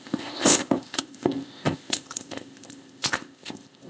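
Metal collector's tin being worked open by hand: a series of sharp clicks, scrapes and snaps, the loudest a scrape just under a second in and a sharp snap near the end.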